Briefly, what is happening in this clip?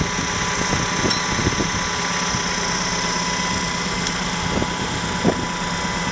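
Heavy machinery running with a steady hum, while a post-tensioning jack works on a concrete beam.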